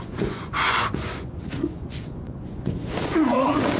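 A wounded man's short, ragged gasping breaths, one after another, with a knife lodged in his chest. Near the end comes a voiced, wavering groan.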